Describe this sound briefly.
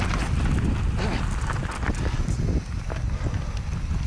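Mountain bike ridden fast down a loose rocky trail: wind buffeting the microphone over a heavy rumble, with a steady scatter of sharp clicks and rattles from tyres on stones and the jolting bike.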